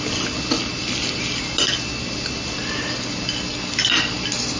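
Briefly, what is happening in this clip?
Knife and fork clinking against a glass plate while cutting a fried breaded onion ring: about a dozen sharp, scattered clinks.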